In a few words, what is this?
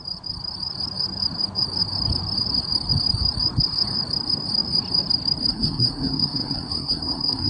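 cricket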